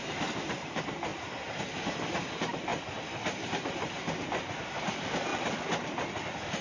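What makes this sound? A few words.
train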